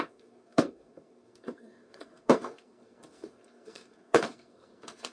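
Plastic water bottles flipped onto a wooden desk top, knocking down as they land or fall over: a series of separate sharp knocks, the loudest about two and a half and four and a half seconds in.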